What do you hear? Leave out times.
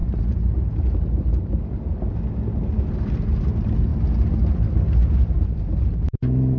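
A car driving over a gravel road, heard from inside the cabin: the engine runs steadily under a heavy low road and tyre rumble.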